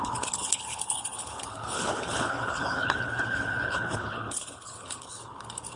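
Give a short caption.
Emergency vehicle siren wailing.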